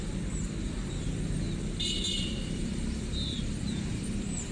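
Steady low background rumble, with a few short falling bird chirps and a brief trill about two seconds in.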